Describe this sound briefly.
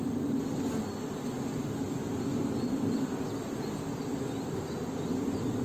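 Buckfast honeybees humming steadily over an open hive, with the colony's bees covering the brood frame being held up.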